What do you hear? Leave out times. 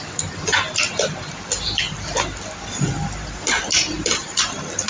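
Close-up chewing of snakehead-fish dip eaten by hand.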